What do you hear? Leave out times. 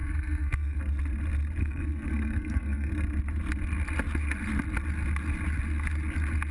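Steady noise of a fat-tyre bike riding a dirt trail: tyres rolling over packed dirt and wind buffeting the bike-mounted camera, with a few faint knocks from bumps.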